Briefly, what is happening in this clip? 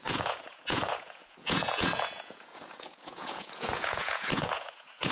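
Pistol shots from a competitor shooting an IPSC stage: about ten sharp reports, several in quick pairs, with short gaps while the shooter moves between positions.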